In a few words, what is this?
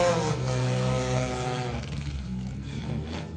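car engine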